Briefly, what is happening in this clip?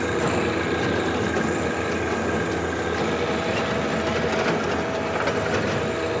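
Ventrac 4500 compact tractor running steadily under load, its power rake attachment spinning through loose soil and sod.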